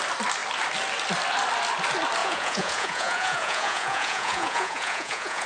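Studio audience applauding with laughter mixed in, a dense, steady clatter of clapping that eases off near the end.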